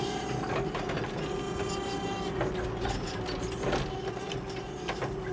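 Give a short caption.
John Deere 310SE backhoe's diesel engine running steadily under load as the bucket chews through the roots of a large maple stump. Repeated sharp cracks and knocks come from the bucket striking and breaking roots and wood.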